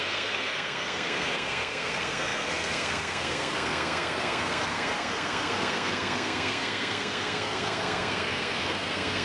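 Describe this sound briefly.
Boeing 737-300 jetliner's CFM56 turbofan engines running steadily at low taxi power as the airliner rolls slowly onto the runway: a continuous, even jet noise with no spool-up.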